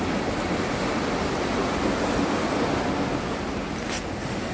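Small sea waves washing onto a flat, layered rock shore: a steady, low wash of surf.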